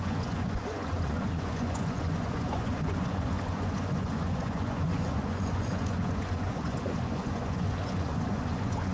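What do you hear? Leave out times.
A small rocky stream running steadily, a continuous rush of water.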